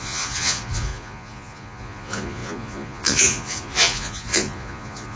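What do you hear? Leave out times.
Plastic zip tie tails being snipped off flush with cutters.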